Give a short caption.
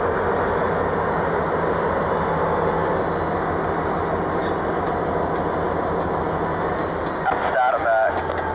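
Steady rumble of a freight train's diesel locomotives and cars, heard from across a field.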